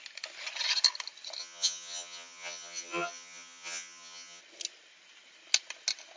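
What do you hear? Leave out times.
Plastic LEGO pieces clicking and tapping as a small AT-ST walker model is handled and its hinged legs are posed, with its feet set down on a studded baseplate. The sharp, irregular clicks come singly and in quick clusters, with light rubbing of fingers on plastic between them.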